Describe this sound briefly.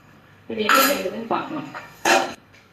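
Metal clanking of a frying pan against a gas stove's burner grate as it is set down and shifted.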